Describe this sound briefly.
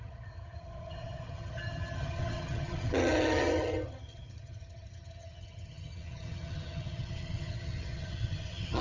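Union Pacific GE C45AH diesel locomotive approaching and sounding its air horn.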